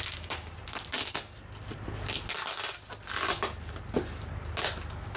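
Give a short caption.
Cardboard box being cut open: packing tape slit with a metal glove blade and the flaps pulled apart, making irregular scratchy rips and crinkles.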